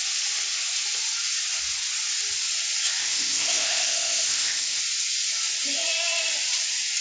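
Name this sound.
hiss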